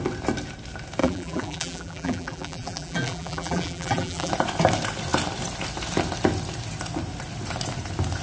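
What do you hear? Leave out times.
Prawn crackers deep-frying in hot oil in a metal pot, with a dense sizzle and crackle as they puff, and chopsticks knocking against the pot a few times.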